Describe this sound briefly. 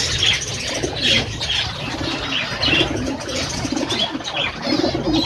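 Many caged birds chirping and twittering together without a break.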